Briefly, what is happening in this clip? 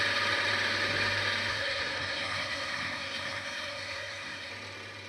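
Lathe running with a long drill bit in its chuck, boring into a square wooden blank held in a jig: a steady motor hum with a constant tone.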